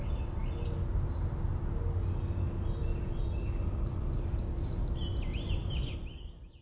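Field recording of songbirds singing, short whistled phrases from more than one bird, with a higher, quick series of notes joining about three and a half seconds in, over a steady low rumble. The sound fades out near the end.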